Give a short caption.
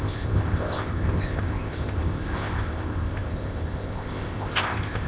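Outdoor harbour-side ambience: wind rumbling on the microphone over a steady low background.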